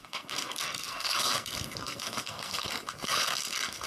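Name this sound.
foil wrapper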